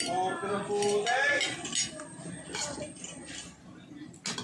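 Metal cutlery clinking against a ceramic plate and bowl: a few sharp, scattered clinks, the loudest about two seconds in, with voices talking over the first half.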